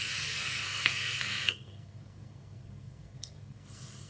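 E-cigarette atomizer hissing during a draw, its 0.27-ohm coil fired at about 38 watts; it stops a little under two seconds in. A fainter hiss of vapour being exhaled follows near the end.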